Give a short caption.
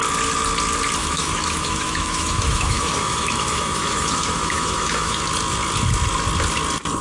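Jet of water splashing steadily onto the spinning plastic-bladed rotor of a homemade fan-motor water turbine and spattering into a barrel of water.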